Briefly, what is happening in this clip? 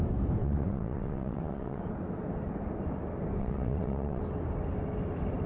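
Boeing 737-200's Pratt & Whitney JT8D turbofans running at low taxi power, heard from a distance as the jet lines up on the runway: a steady rumble with a faint high whine that comes and goes.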